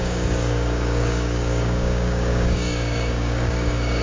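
Delta bench grinder running with a steady motor hum while a small forged steel piece is pressed against the spinning wheel, adding a high grinding whine. The whine drops out for about a second a little before halfway, then comes back as the steel is pressed on again.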